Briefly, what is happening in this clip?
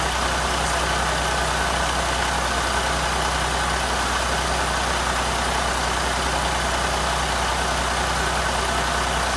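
Caterpillar 3406B inline-six turbocharged diesel engine running on a test stand, holding a steady, even speed with no revving.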